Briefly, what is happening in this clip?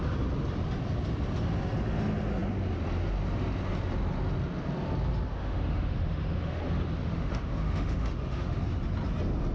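Diesel tractors drawing silage trailers up a gravel lane, engines running steadily.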